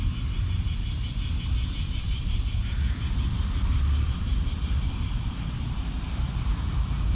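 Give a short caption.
Cicadas buzzing in the trees.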